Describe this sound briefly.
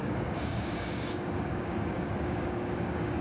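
Freight train of tank wagons rolling slowly over the rails as it draws in to stop, a steady rumble throughout.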